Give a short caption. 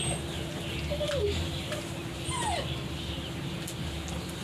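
Hands mixing cut vegetables in a stainless steel bowl: scattered light clicks against the metal.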